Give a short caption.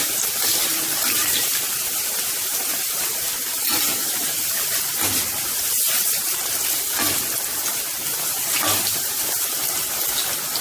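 Potato-onion bondas deep-frying in hot groundnut oil: a steady sizzle, with scattered sharp clicks of a metal slotted skimmer against the pan as the bondas are turned over.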